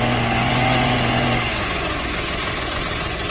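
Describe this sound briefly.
Chainsaw cutting into a fallen tree trunk in two bursts.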